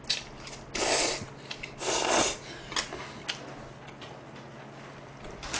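A person slurping instant makguksu noodles in spicy sauce close to the microphone: two long slurps about a second apart, then chewing with scattered wet clicks.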